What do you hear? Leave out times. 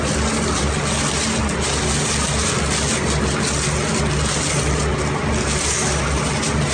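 Thin plastic grocery bags rustling and crinkling in irregular bursts as a cat moves in them and chews at the plastic, over a low steady hum.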